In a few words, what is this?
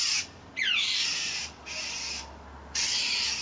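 mockingbird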